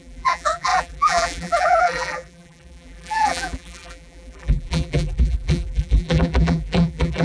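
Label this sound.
puppy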